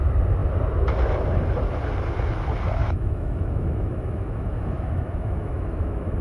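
Deep, steady rumble of a departing jet airliner's engines, slowly fading. About a second in, a burst of hiss starts abruptly, lasts about two seconds and cuts off.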